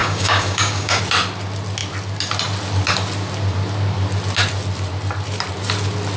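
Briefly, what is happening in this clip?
A spoon stirring and mashing softened butter with chopped garlic, chilli flakes and coriander in a small glass bowl.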